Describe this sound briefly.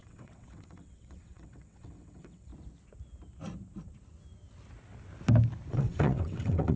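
A small aluminum boat being paddled: paddle strokes in the water and knocks and clunks of the paddle and gear against the metal hull.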